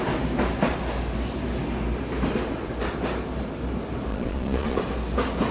the same sound that cradles you into sleep and wakes you up, endless bulgarian railroad impressions, tacted by a fractal beauty of never equal repetition.
Bulgaria, October 2010